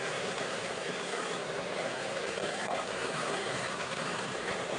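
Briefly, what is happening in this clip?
Hand torch flame hissing steadily as it heats the copper radiator core to sweat lead solder into pinhole leaks.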